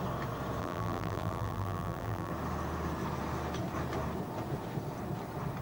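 Milk tanker lorry's diesel engine running steadily, heard from inside the cab, with a few light rattles; the low engine drone eases about three-quarters of the way through.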